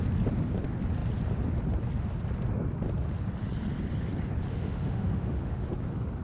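Wind buffeting a GoPro's microphone during a downhill ski-slope descent at about 30 mph: a steady, heavy low rumble with a lighter hiss above it.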